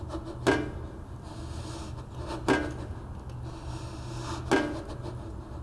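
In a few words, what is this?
creak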